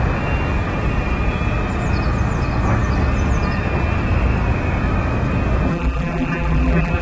berlin: plänterwald - the city, the country & me: promenade
squeaking sound of the ferris wheel in the abandonned spree park, towboat moves empty coal barges away, crows
the city, the country & me: february 8, 2014